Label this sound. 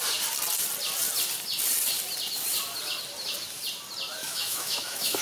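insects, leaves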